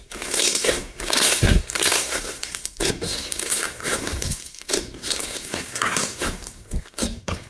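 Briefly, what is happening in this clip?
Hands squishing and stretching sticky slime packed with foam beads, giving irregular bursts of crinkling and crackling.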